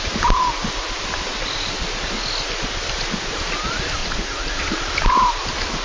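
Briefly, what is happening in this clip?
Night ambience at a bush waterhole.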